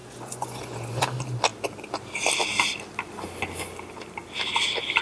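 A man chewing a forkful of roasted asparagus and mashed potatoes close to the microphone, with many small wet clicks and crunches from the mouth. A low steady hum sounds in the first second and a half.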